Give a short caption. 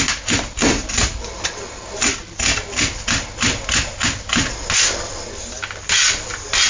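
Chef's knife chopping red chili peppers on a plastic cutting board.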